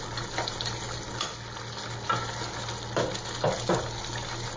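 Thick masala paste sizzling in a steel pot on high heat while a wooden spatula stirs it. About six sharp scrapes and knocks of the spatula against the pot come at irregular intervals over the steady frying hiss.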